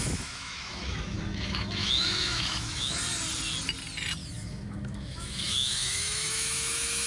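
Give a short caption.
ACZ electric drill boring into the metal motor end cover of an old electric fan. It runs in about five bursts.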